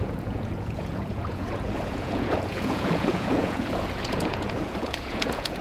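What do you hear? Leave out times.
Steady outdoor wind rush with soft scattered clicks and rustles of seasoning packets and a squeeze tube being handled and emptied into a clay pot.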